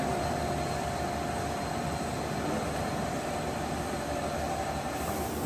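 Roll forming line for profiled metal roofing sheet running: a steady mechanical rumble with a whine that fades out near the end.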